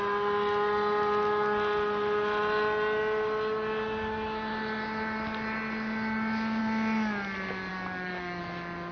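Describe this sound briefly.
Radio-controlled model Cherokee 140 airplane's engine droning in flight, faint and steady.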